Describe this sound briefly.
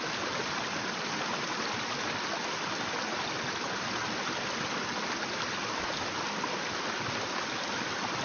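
Water of a small, shallow stream running over a little cascade: a steady, even rush of flowing water.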